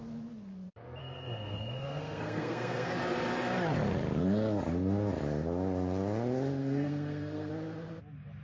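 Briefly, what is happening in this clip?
Rally cars driving flat out on a gravel stage, two passes one after another: the engine revs rise and fall sharply through gear changes and lifts.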